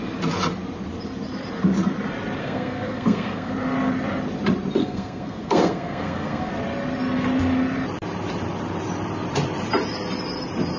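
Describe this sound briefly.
Plastic cups clicking and knocking as they are lifted off a steel tray and set into a refrigerator's freezer compartment, with clatters from the fridge's shelves and plastic fittings.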